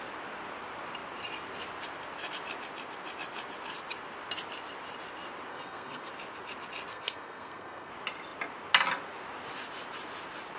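Flat gasket scraper scratching old gasket residue off a metal valve cover plate in quick, light strokes, with one sharper, louder scrape near the end, followed by a rag wiping the plate.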